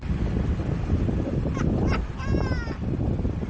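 Wind rushing over the camera microphone and the Jeep's driving rumble. About two and a half seconds in, a man's short, slightly falling laugh from the Jeep that sounds more like a crow cawing than a human.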